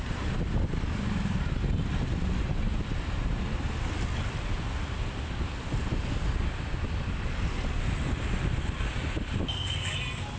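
Steady rumble of road traffic heard from a scooter riding among other scooters and cars, with engine and tyre noise in a continuous low hum.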